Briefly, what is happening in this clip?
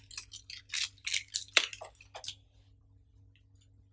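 Clear plastic packaging crinkling and crackling as hands unwrap a bagged accessory, in dense irregular crackles.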